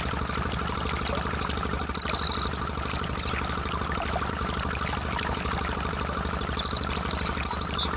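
Tractor engine running steadily at idle with a fast, even pulse. Thin high chirps slide over it about two seconds in and again near the end.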